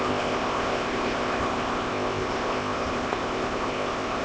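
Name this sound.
wind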